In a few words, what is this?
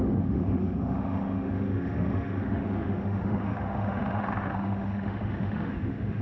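helicopter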